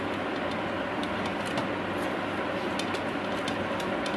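Eating sounds: scattered small clicks and smacks from chewing and from fingers working rice and curry, over a steady hiss with a low hum.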